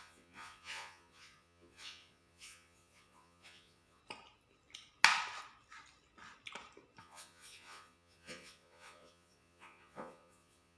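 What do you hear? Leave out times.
Eating rice and chicken curry by hand from a steel plate: fingers squishing and mixing the rice, wet chewing and smacking, and light taps on the plate, in an irregular string of short sounds.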